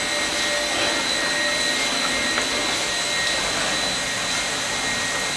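Steady mechanical hum and hiss with faint constant whining tones, like machinery running without a break.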